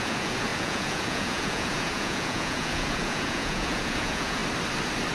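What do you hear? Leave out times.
Steady rush of whitewater on the Brooks River below Brooks Falls, an even roar with no pauses.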